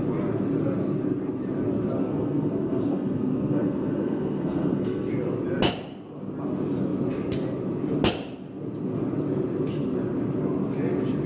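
Two sharp hammer blows on steel about two and a half seconds apart, the first with a brief high ring, over a steady low background noise.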